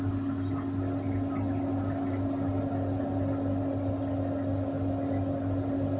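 Refrigerator running with a steady electrical hum, and a fainter rushing noise joining about half a second in.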